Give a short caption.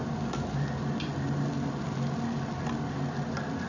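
Marinated duck meat sizzling steadily on a hot grill grate. A few sharp clicks of metal tongs and chopsticks against the grate and meat stand out.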